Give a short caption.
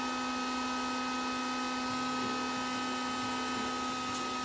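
A steady hum of several held pitches, with a few faint clicks.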